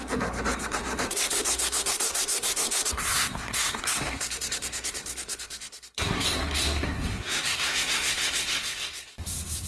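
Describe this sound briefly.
A cloth rubbing linseed oil into a moose-horn knife handle in rapid back-and-forth strokes, in several bursts.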